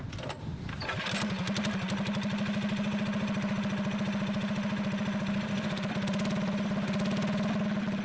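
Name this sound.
small engine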